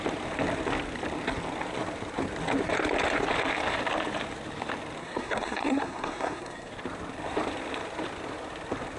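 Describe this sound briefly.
Specialized Enduro Comp 650b mountain bike on Maxxis Minion tyres descending a rocky trail: tyres crunching over loose stones and the bike rattling.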